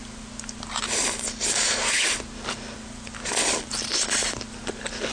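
Close-miked chewing and crunching of a mouthful of shredded raw onion, in soft crunchy bursts every second or so.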